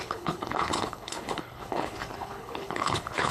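Packaging crinkling and rustling as small grooming-kit items are unwrapped and handled, with sharper clicks about half a second in and again near the end.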